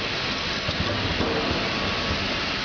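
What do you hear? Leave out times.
Vial filling and capping machine running: a steady mechanical hiss with a fast, dense clatter of small clicks.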